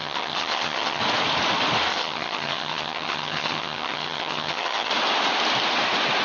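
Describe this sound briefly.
Heavy rain pouring down steadily, an even, unbroken hiss of drops on leaves and ground.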